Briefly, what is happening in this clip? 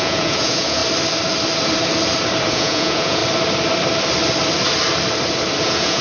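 Vertical milling machine running.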